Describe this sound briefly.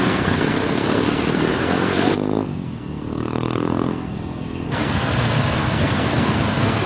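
Engines of a group of off-road motorcycles running and revving as they ride at night.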